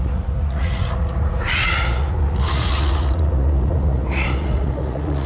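Spinning reel working against a hooked red drum, its mechanism ratcheting in about five short spurts roughly a second apart, over steady wind rumble on the microphone.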